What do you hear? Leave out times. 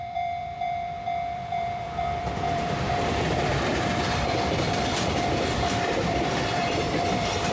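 Recording of a real Japanese container freight train passing a level crossing.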